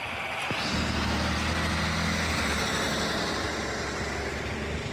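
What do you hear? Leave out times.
Semi truck driving past with a low diesel engine rumble and tyre noise.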